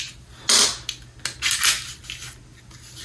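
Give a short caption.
Light clicks of a Ruger LCP pocket pistol being handled as its plastic safety flag is pulled out.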